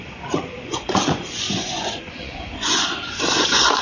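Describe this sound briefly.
Cardboard boxes and packing being handled by hand: scattered rustles, scrapes and light taps as items are lifted out of a shipping carton and a small box is opened.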